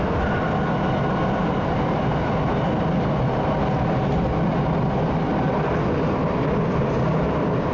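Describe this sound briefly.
Cabin noise of an SMRT C751B metro train running between stations: a steady rumble of wheels on rail with a faint whine over it.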